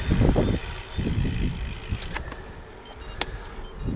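Riding noise on a bicycle-mounted action camera: irregular low wind rumble on the microphone with tyre and road noise, easing off after about two seconds, and one sharp click about three and a half seconds in.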